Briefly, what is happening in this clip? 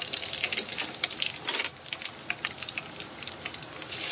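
Battered chicken pieces deep-frying in hot oil in a frying pan.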